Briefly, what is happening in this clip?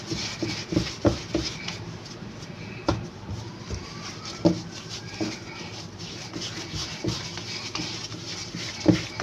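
Hands kneading and rounding balls of stiff mantı dough on a floured stone countertop.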